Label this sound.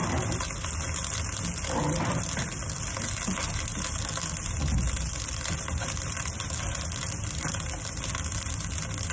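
stir-frying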